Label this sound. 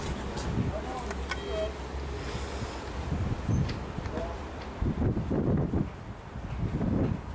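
train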